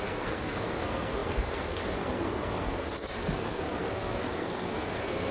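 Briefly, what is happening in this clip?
Crickets trilling steadily in one even high tone, over a soft low rush of background noise.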